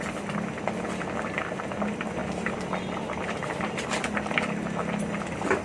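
Sugared tapioca pearls (sago) boiling in a pot, a steady bubbling with many small pops, the mixture thickening as it cooks. A faint steady hum sits underneath.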